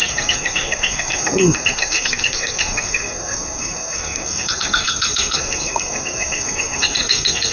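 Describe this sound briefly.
Chorus of insects: a steady high-pitched drone with trains of rapid pulsing chirps that come and go.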